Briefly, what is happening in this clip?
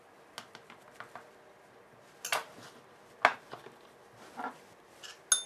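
Metal teaspoon tapping and scraping against a small glass jar and a mixing bowl while sesame seeds are spooned out.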